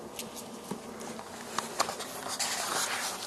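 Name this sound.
plastic bag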